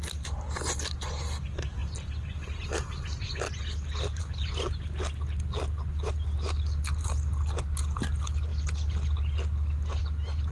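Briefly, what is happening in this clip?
A person chewing and crunching mouthfuls of spicy Thai papaya salad with rice noodles and boiled vegetables, many small irregular crunches and mouth clicks, over a steady low hum.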